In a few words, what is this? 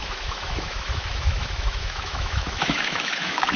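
stream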